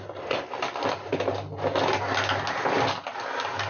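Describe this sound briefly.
Cardboard product box being handled.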